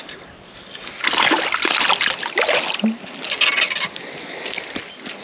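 A small perch splashing at the water's surface as it is reeled in to the boat on a spinner, in a run of short, irregular splashes, followed by a few sharp clicks.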